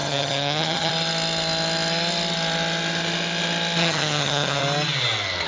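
Stihl petrol strimmer with a nylon string head cutting grass, its engine running at steady high revs. Near the end the revs drop away and the pitch falls.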